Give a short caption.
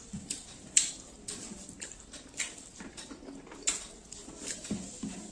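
Close-miked eating by hand: wet chewing and lip-smacking, a steady run of sharp smacks and clicks, with fingers now and then working rice and curry on a steel plate.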